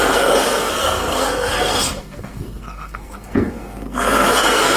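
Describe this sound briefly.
Steel hand plane taking shavings along a thin wooden strip: about four hissing, scraping strokes, the later two longer, with a few sharp knocks between passes. The plane is taking down the crown, the slightly thicker middle of the strip.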